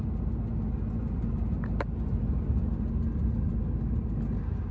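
Steady engine drone and road rumble inside the cab of a 2015 Mercedes-Benz MP4 truck cruising on the highway in top (12th) gear of its automatic gearbox. A single short click comes about two seconds in.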